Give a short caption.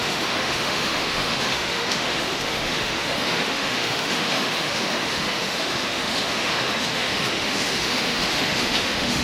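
Heavy rain pouring steadily onto a paved street, an even hiss of rainfall.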